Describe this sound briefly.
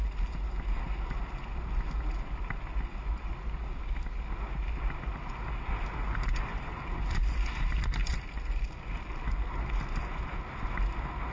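Mountain bike rolling fast over a rough dirt and rock singletrack.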